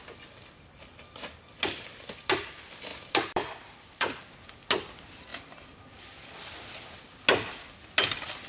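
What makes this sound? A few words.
tool strikes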